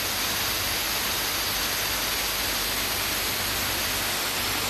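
Loud, steady rattle of a cheap cordless impact wrench sold as a Makita and rated 400 Nm, hammering at full power for about five seconds and then stopping suddenly. It is undoing a nut tightened to 600 Nm, above its rating, and the stop comes as the nut breaks loose.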